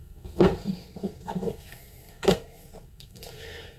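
Tarot card being turned over and laid down on a cloth-covered table: faint rustling of the card, then a single sharp tap as it lands about two and a half seconds in.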